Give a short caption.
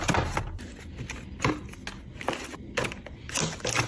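Packaged food and plastic containers being handled and set into clear plastic fridge organizer bins and door shelves: irregular plastic clicks and knocks mixed with stretches of crinkling packaging.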